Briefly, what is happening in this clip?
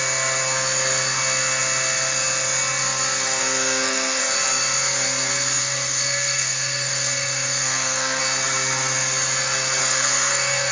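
Align T-Rex 250 DFC Pro electric RC helicopter hovering.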